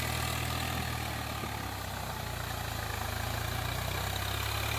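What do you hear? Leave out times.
Swaraj 735 FE tractor's three-cylinder diesel engine running steadily under load, its cage wheels churning through the mud of a flooded paddy field during puddling.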